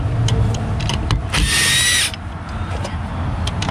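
Cordless driver motor running in one short burst of under a second, about one and a half seconds in, with a steady whine as it backs out a screw holding the alternator's plastic rear cover. A few sharp clicks come just before it.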